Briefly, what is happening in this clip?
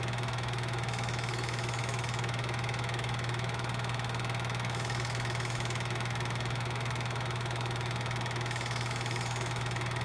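Steady low mechanical hum and whir of a film projector running, with an even hiss and no other sound. The 8mm footage itself is silent.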